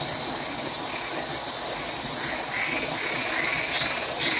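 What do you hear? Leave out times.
Nighttime chorus of frogs and tree frogs calling in repeated short notes over a steady high trilling of crickets.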